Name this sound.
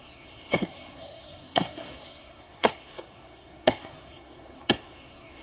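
mattock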